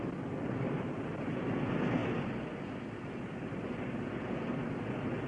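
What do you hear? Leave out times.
Rain-making spray heads along a sled test track spraying water.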